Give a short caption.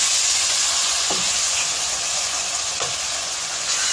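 Chopped tomatoes sizzling as they fry with onions and spices in hot oil in a pot.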